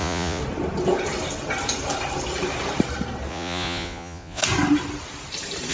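Water gushing from a bent metal pipe spout into a bathroom sink basin, a steady rush that dips briefly about four seconds in and then comes back louder.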